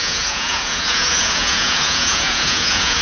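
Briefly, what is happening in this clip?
Several 1/24-scale slot cars racing, their small electric motors whining and rising and falling in pitch over and over as they accelerate and brake through the corners, over a steady hiss.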